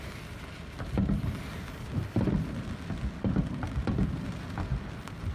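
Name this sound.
fireworks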